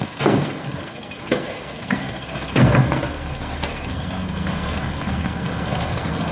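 A mountain bike being wheeled through a doorway: a handful of sharp knocks and clunks over a steady low hum, with mechanical ratchet-like clicking such as a freewheeling hub makes.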